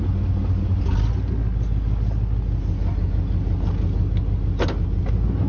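1988 Chevrolet pickup truck driving, a steady low engine and road drone heard inside the cab, with one sharp click about four and a half seconds in.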